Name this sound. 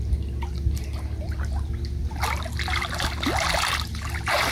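water splashing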